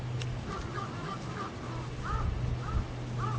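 Short chirping animal calls, each rising and then falling in pitch. A quick run of them comes about half a second in, then single calls follow every half second or so, over a steady low hum.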